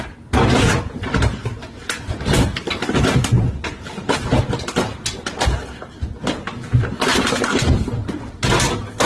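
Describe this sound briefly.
A cat scrabbling at an open kitchen cabinet: claws scraping and knocking against the wooden cabinet and the microwave below.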